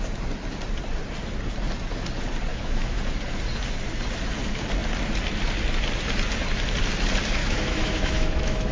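HO scale model freight train rolling past close by on sectional track: a steady rattling rumble of wheels and cars, with a faint hum of a few steady tones coming in near the end as the caboose rounds the curve.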